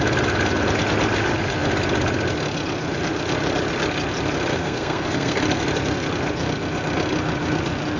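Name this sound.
boat engine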